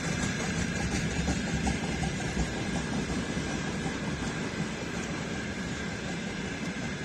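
Freight train of rail tank wagons rolling past: a steady noise of steel wheels on the rails, with a thin high whine running through it. It eases off slightly in the second half.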